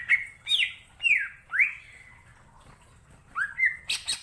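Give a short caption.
Green leafbird (cucak ijo) singing in phrases of rapid, sweeping whistled notes.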